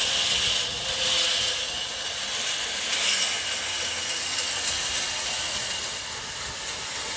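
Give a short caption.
Sawmill band saw cutting lengthwise through a large log.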